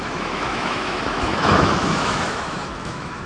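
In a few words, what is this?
surf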